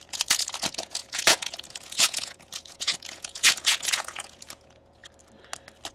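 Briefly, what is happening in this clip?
A foil trading-card pack being torn open and its wrapper crinkled.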